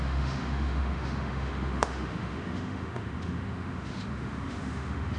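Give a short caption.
Birds chirping over and over.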